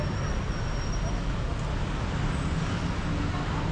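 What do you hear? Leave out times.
Steady road traffic noise from a busy city street: a continuous low rumble of cars, buses and motorbikes, heard from an elevated walkway above the road.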